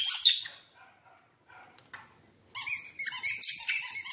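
Baby macaque making rapid, high-pitched squeaking calls, several a second. They stop just under a second in and start again after a near-quiet gap of almost two seconds.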